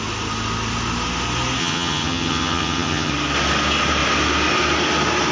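Diesel engines of light cargo trucks running past close by, growing louder as one truck passes and another comes on, with the engine note rising partway through.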